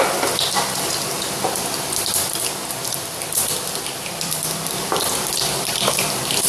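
Cumin and mustard seeds crackling and popping in hot oil, stirred with a wooden spatula at first. Near the end, chopped onion is tipped into the oil and it breaks into a loud, steady sizzle.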